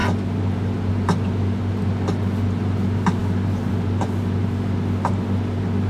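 A clock ticking evenly, about one tick a second, over a low steady hum.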